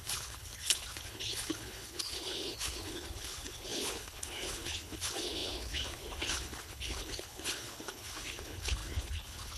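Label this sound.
footsteps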